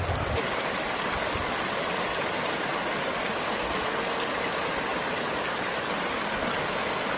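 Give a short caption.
Shallow creek water running and splashing over rocks, a steady even rush of water.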